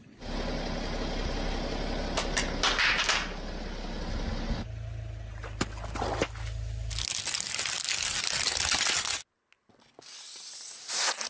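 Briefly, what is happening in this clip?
Objects crushed one after another under a rolling car tyre: a long spell of wet squashing and crunching.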